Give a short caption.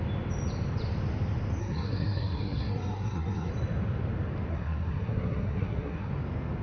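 Low, steady drone of a passing loaded inland container barge, with the rush of water at its bow.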